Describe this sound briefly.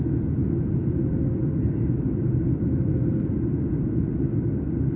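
Steady cabin noise of a Boeing 737 jet airliner in flight, heard from a window seat: an even low roar of engines and airflow with a faint steady hum above it.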